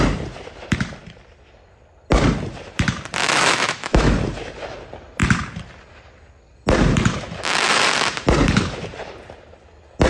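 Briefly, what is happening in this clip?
Bright Star 'Crop Circles' 500 gram fireworks cake firing its 16 shots in an uneven string of sharp reports.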